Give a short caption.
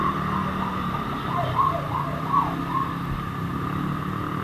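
Motorcycle engine running steadily while riding through city traffic, with the hum of the surrounding vehicles.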